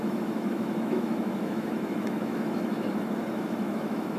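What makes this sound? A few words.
hum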